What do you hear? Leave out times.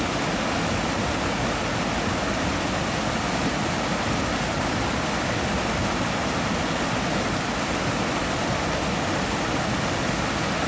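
A shallow rocky stream rushing over a small rapid: a steady, even rush of white water with no breaks.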